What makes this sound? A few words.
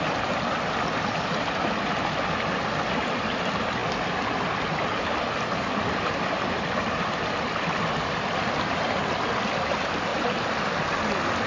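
brook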